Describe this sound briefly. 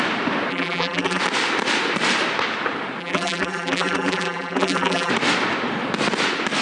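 Fireworks display: a few separate bangs and crackles.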